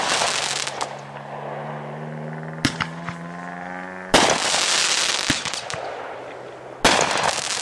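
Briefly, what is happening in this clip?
Brothers Fireworks "Badge Of Honor" aerial fireworks firing shot after shot.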